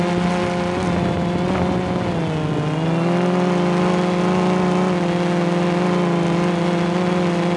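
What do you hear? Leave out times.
RC model airplane motor running steadily, heard from aboard the plane, its pitch dipping and climbing back several times as the throttle is eased and opened.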